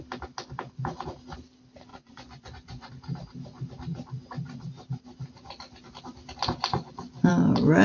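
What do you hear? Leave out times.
A thin metal scratcher tool scratching the coating off a paper scratch-off sheet, in quick, irregular strokes, with a faint steady hum underneath.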